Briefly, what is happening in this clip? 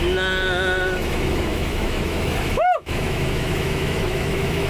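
Steady engine and road rumble inside a truck cab as it runs down a hill road.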